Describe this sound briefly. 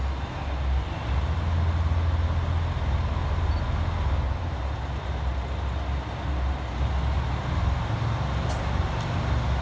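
JR Shikoku 2000 series diesel multiple unit pulling out.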